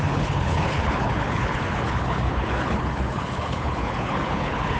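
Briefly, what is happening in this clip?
Road traffic on a city street: a steady low engine rumble.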